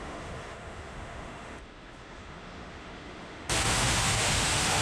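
Low, even outdoor hiss. About three and a half seconds in, it gives way abruptly to a loud, steady rush of water running down the top of a raft water slide.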